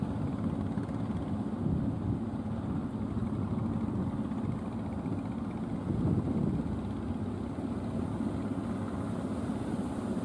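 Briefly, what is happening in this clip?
Engine of a wooden fishing boat running steadily, heard from shore, mixed with the rush of surf and wind.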